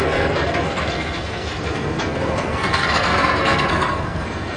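Loaded double-stack container well cars of a freight train rolling past close by: a steady rumble of steel wheels on rails, with a few clicks from the wheels over the track.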